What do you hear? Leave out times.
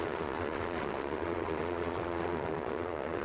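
Road traffic passing on a wet, slushy road.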